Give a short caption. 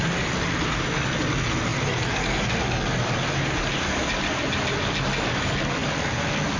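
Electric model trains running on the layout, heard from a camera riding on one of the wagons.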